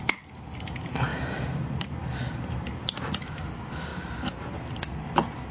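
Plastic pry tool scraping and clicking as it levers at a cover on a MacBook Pro A1708's logic board, with sharp irregular clicks every half second to a second; the cover does not come off easily.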